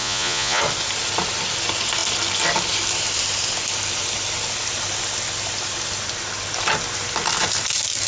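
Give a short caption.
Okra codfish fritters sizzling in shallow oil in a stainless steel skillet.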